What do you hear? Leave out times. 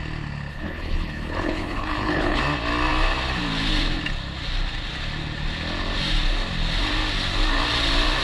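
Motocross bike engine heard from onboard, revving up and dropping back again and again as the rider works the throttle and gears over a rough dirt track.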